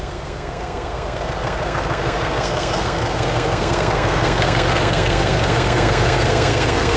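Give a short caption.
BR Class 33 diesel locomotive 33063, with its Sulzer eight-cylinder engine, hauling a train past at speed.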